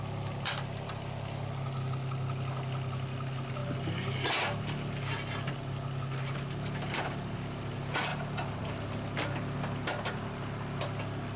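Mini excavator's diesel engine running steadily as its bucket digs around an old fence post, with scattered knocks and cracks from the bucket against soil, stone and wood. The engine note dips briefly about four and a half seconds in.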